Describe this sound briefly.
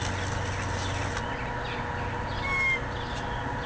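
Arc of a Harbor Freight DC stick (SMAW) welder burning a rod on a steel pipe.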